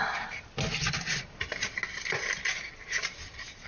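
Small cardboard lipstick boxes handled and opened by hand: light scraping and rustling of card with a few soft clicks, the sharpest a little before two seconds in.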